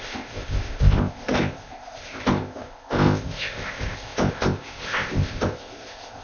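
Latex balloons being handled and shifted, their skins rubbing against each other in a string of short, irregular strokes. No balloon pops.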